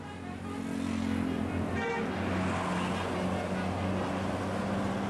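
A large diesel coach passes close by, its engine running with a steady low hum under rising tyre and road noise. A brief horn toot sounds about one and a half seconds in.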